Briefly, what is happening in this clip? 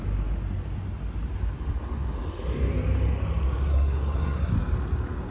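Street traffic.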